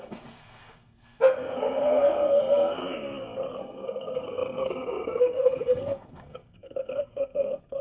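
A man's high, drawn-out wailing cry with a wavering pitch, starting about a second in and lasting several seconds, then breaking into a run of short sobbing cries: an overwrought crying outburst of joy.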